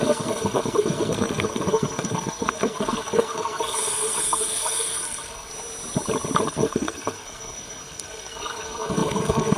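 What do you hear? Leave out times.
Scuba breathing heard underwater through open-circuit regulators.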